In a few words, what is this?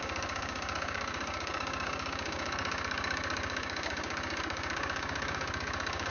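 ATV engine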